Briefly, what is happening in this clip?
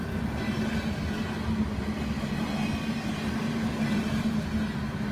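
Loaded freight flatcars rolling past on the rails: a continuous loud rumble of wheels on track with a steady low hum, and faint higher tones that come and go.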